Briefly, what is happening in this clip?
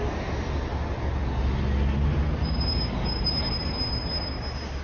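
Busy city-street traffic.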